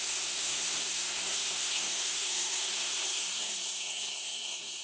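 A die grinder with a small abrasive disc grinding steel: a loud, steady, hissing whine as it grinds down the edge of the factory seatbelt tab so the roll-cage rocker bar can clear it. It eases off a little after about four seconds.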